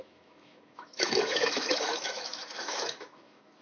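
Water poured from a stainless steel saucepan into a large stainless steel pot of spirit, splashing steadily for about two seconds from a second in. The water is being added to proof the distilled spirit down to about 60% ABV.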